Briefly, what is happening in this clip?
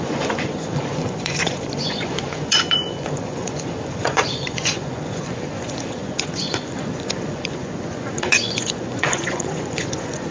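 Chopsticks and a metal fork stirring saucy instant noodles in a metal tray.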